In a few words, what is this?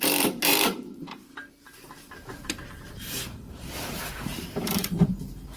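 impact wrench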